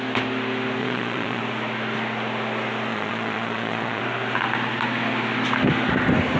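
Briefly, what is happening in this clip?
Handling noise of a phone being carried while its owner moves about.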